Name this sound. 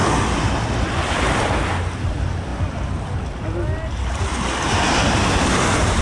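waves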